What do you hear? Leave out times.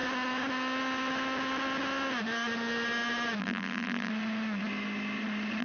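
Suzuki GSX-R sportbike's inline-four engine accelerating hard through the gears. The pitch climbs, eases off and climbs again.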